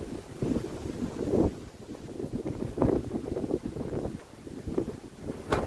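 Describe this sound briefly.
Strong gusty wind buffeting the microphone, rising and falling in gusts.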